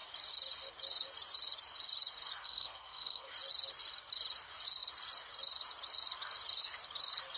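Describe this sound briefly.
Crickets chirping steadily.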